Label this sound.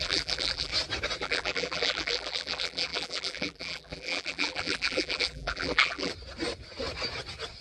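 hoof rasp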